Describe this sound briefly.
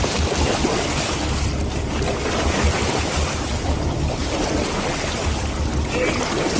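Wind and sea noise on a boat at open sea.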